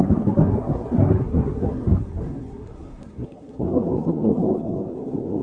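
Rolling thunder, with a second peal cracking in suddenly about three and a half seconds in and then dying away.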